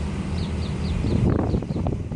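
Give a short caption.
Steady hum of an idling vehicle engine, over street traffic and wind buffeting the microphone.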